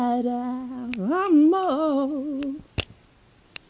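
A woman singing unaccompanied in a held-back belt, holding one long note that wavers in pitch in the middle and breaks off a little under three seconds in. A single sharp click follows about three seconds in.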